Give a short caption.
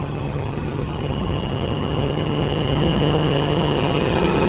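R160 subway train rumbling in on the far track.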